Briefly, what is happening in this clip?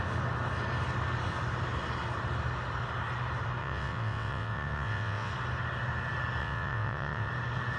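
Combine harvester running steadily while harvesting corn: a continuous mechanical drone with a steady high whine over it.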